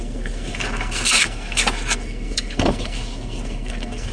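Steady low hum of a car cabin with the engine and heater running, under a few short eating and drinking noises, the loudest about a second in.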